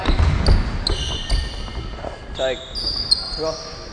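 Basketballs bouncing on a hardwood gym floor, mostly in the first second or so, in a large echoing hall. High squeaks, from sneakers on the court, follow through the rest.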